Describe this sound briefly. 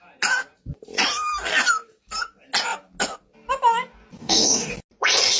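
African grey parrot mimicking a man's chronic COPD cough: a string of short coughs and wheezes.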